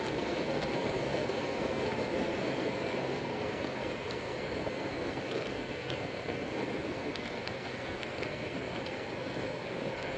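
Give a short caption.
Steady wind rush and road noise at a camera mounted on a motorcycle riding at speed, with the engine running underneath.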